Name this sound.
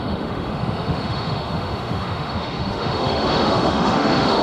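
jet airliner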